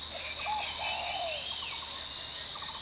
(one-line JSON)
{"title": "種瓜路4-2號, 桃米里 Puli Township - Early morning", "date": "2015-06-10 05:36:00", "description": "Frogs chirping, Early morning, Bird calls, Cicadas sound, Insect sounds\nZoom H2n MS+XY", "latitude": "23.94", "longitude": "120.92", "altitude": "503", "timezone": "Asia/Taipei"}